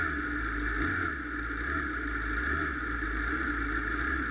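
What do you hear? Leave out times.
Radical SR3 RS prototype's four-cylinder engine idling, heard close from the cockpit.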